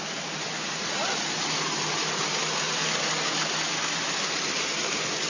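Muddy water and clay slurry rushing steadily through a gold washing plant's sluice channel, over a machine's steady low hum.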